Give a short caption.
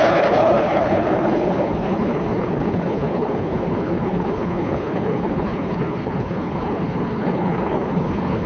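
Singapore MRT train heard from inside the carriage as it runs through a tunnel.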